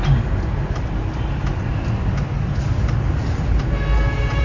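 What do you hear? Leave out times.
Vehicle engine and road rumble heard from inside the cabin while driving, a steady low drone.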